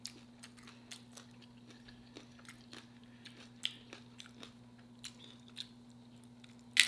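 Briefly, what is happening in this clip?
Close-up mouth sounds of chewing and crunching homemade nacho chips topped with shrimp, crab and Alfredo sauce: many small crisp crackles.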